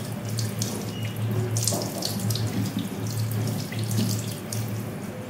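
Tap water running and splashing into a sink as a wet kitten is rinsed by hand, with scattered drips and small splashes over a steady low hum.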